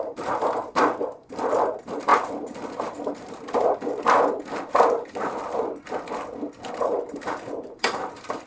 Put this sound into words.
Sound effects > Objects / House appliances
A large plastic sheet warble.